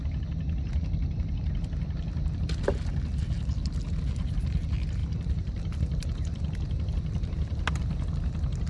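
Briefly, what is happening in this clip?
A steady low rumble, with a few faint clicks while the wet fishing net is handled.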